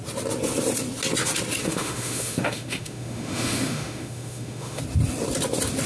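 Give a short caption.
Pages of a large paper instruction booklet being turned by hand.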